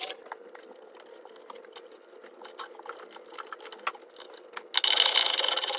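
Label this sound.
ratchet wrench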